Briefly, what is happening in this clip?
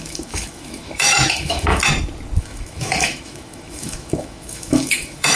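Knife and fork scraping and clinking against a plate while cutting into a roast partridge: a handful of separate short scrapes.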